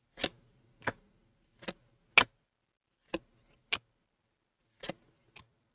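2021 Panini Absolute football trading cards being flipped one by one through a hand-held stack: about nine short, sharp card clicks at irregular intervals, the loudest a little under 2.5 s in.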